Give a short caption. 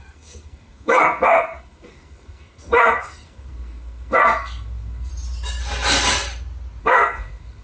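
A young dachshund barking repeatedly.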